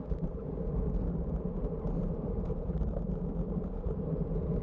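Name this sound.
wind noise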